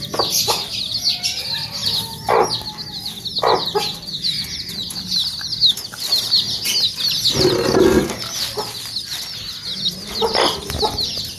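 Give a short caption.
A brood of chicks peeping continuously in a high, busy chorus.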